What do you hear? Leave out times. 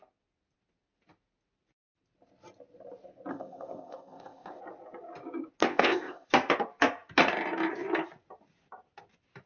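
A glass marble rolling over painted wooden stair treads and old floorboards: a rumbling roll broken by sharp clicks and knocks. It comes in several separate runs with silent gaps between them, and the busiest clicking is late on.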